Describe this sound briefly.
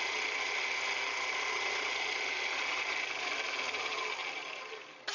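Home-built gear-driven vertical milling head running and cutting a scrap aluminium block with a dull end mill: a loud, steady machining noise with a high whine, sped up fourfold.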